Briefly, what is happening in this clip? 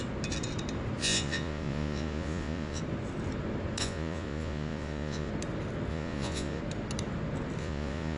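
Light metal clicks and taps of needle-nose pliers and a pick against a valve spring retainer while fitting the valve keepers in a Honda CRF250R cylinder head. The clicks come irregularly, singly and in small clusters, over a steady low hum.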